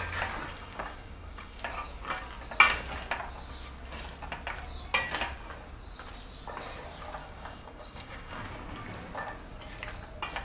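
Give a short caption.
A utensil stirring and scraping in a pot of beans frying with a faint sizzle. The scrapes and clinks come irregularly.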